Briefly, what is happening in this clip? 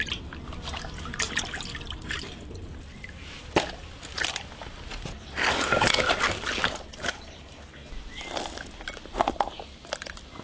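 Water splashing and sloshing in a metal basin as whole crucian carp are washed and rubbed clean by hand, in irregular swishes and drips.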